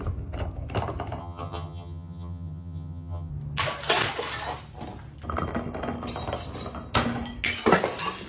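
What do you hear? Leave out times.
Glass jars and bottles knocking together, clinking and shattering in repeated bursts.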